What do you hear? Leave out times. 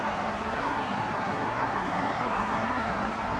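Jet airliner on final approach passing low overhead to land.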